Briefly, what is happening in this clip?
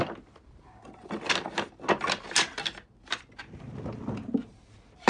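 Cordless HiKOKI 36V MultiVolt sliding mitre saw. First come scattered clicks and knocks as its battery is fitted and a strip of wood is set against the fence.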